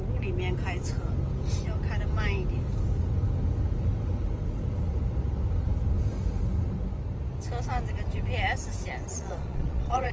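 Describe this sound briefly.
Steady low rumble of a car's tyre and engine noise heard from inside the cabin while it is driven along a winding mountain road.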